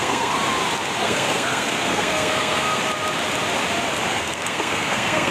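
Swollen, muddy floodwater rushing fast through a canal after heavy rain, a steady, even rush of water with no let-up.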